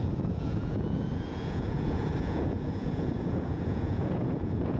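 An Airbus A330-200's twin GE CF6-80E1 turbofan engines running as the airliner rolls along the runway. A steady low roar carries a whine that rises in pitch from about one to two and a half seconds in.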